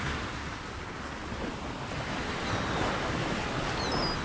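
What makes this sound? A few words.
ocean waves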